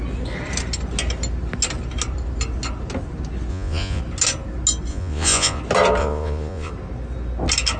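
Irregular metallic clicks and clinks of hand tools working on an engine's rocker arms and valve gear during valve-clearance adjustment, with a ratchet-like ticking. A louder clank comes about five and a half seconds in.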